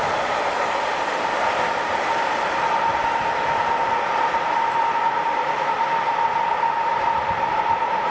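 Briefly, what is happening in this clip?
Freight train of tank wagons rolling past: a steady rush of wheels on rail.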